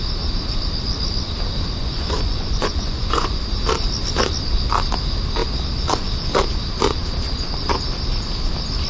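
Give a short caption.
Insects chirping steadily in a high, pulsing band.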